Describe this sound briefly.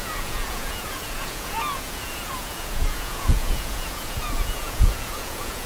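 A flock of seabirds calls over and over in many short calls. Wind rumbles on the microphone underneath.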